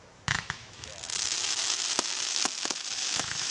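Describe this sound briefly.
Fireworks display: aerial shells bursting in a rapid string of sharp bangs.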